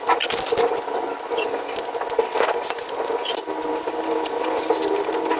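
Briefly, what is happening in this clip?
Scattered light clicks and scratches of hands working cardboard pieces with a hot glue gun, over a faint steady hum.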